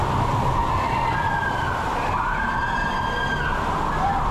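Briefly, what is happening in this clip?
Loud, steady rushing of water and a rider sliding down an enclosed waterslide tube.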